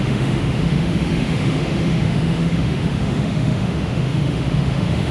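Steady outdoor background noise: an even rushing hiss with a low hum underneath.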